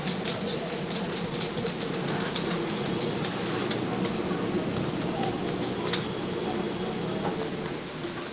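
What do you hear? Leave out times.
A small dog's claws clicking on a tile floor.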